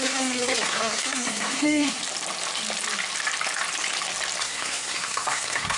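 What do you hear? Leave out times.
Two whole mojarra fish frying in very hot oil in a pan.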